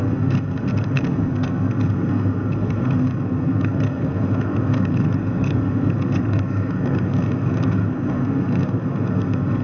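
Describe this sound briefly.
Low, steady drone inside a jet airliner's cabin at cruise altitude: jet engine and airflow noise through the fuselage.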